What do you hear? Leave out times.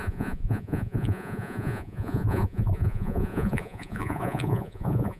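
Sea water sloshing and surging around a camera held just under the surface, in uneven washes.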